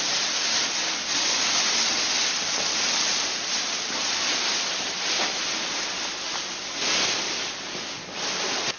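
A steady rushing hiss of noise that swells now and then and cuts off sharply about eight and a half seconds in, leaving a quieter background with a few faint clicks.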